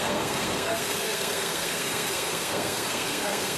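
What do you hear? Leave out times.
Illig UA150 vacuum forming machine running: a loud, steady rush of air and hiss.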